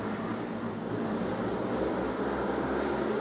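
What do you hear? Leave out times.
Several 500cc single-cylinder speedway motorcycles racing round the track, their engines running together in a steady, overlapping drone.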